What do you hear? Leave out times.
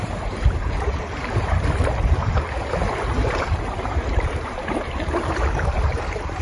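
Wind buffeting the microphone, a steady low rumble, over small choppy lake waves lapping and splashing close by.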